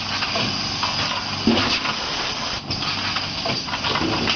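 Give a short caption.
Pneumatic rotary cap-lining machine running its foil-inserting cycle.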